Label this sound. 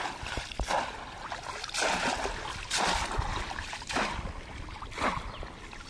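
water splashing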